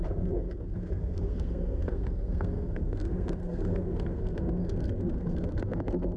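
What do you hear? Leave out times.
Cyclocross bike ridden at race pace over rough off-road ground: a steady loud rumble of tyres and wind on the microphone, broken by frequent short clicks and rattles from the bike.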